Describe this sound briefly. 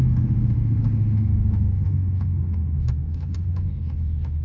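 2020 Dodge Challenger R/T's 5.7-litre HEMI V8 with its mid muffler deleted, running loud.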